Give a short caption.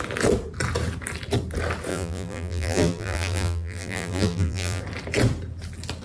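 Hands squeezing, kneading and stretching a large mass of glossy slime mixed with clay and glitter, giving a dense, irregular run of sticky clicks and crackles.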